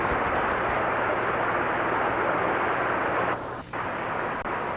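Small waterfall pouring steadily over stacked rocks, a continuous splashing rush, with a brief dip about three and a half seconds in and a momentary cut-out near the end.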